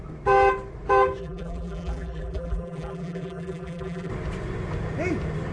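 Car horn sounded twice in quick succession, two short toots, followed by the steady low running of a car's engine as it pulls up.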